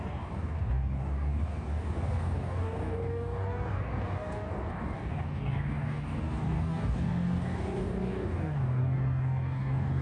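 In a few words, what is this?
car engine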